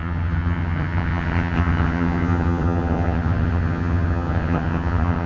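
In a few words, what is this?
road traffic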